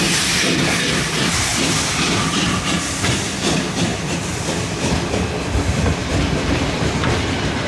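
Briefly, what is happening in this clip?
Pt47 steam locomotive passing close as it draws in.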